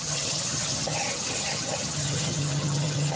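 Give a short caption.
Washed, still-wet rice sizzling in hot ghee in a pressure cooker, a steady hiss.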